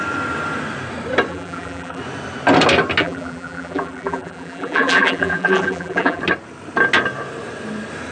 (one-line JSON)
{"title": "Nida, Lithuania - Near a Antique Water Pump", "date": "2016-07-30 17:43:00", "description": "Recordist: Raimonda Diskaitė\nDescription: Interacting with the antique water pump exhibit. Mechanical, harsh sounds. Recorded with ZOOM H2N Handy Recorder.", "latitude": "55.30", "longitude": "21.00", "altitude": "4", "timezone": "Europe/Vilnius"}